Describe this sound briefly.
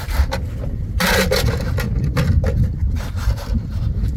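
Scouring pad scrubbing a plastic cutting board, a quick run of scratchy rubbing strokes over a steady low wind rumble on the microphone.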